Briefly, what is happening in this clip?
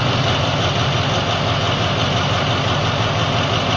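State Railway of Thailand diesel-electric locomotive 4142 idling while standing stationary, its engine running steadily with a constant high whine over it.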